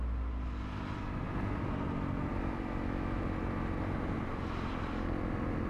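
Motorcycle engine running steadily at riding speed, with heavy wind rush over the microphone.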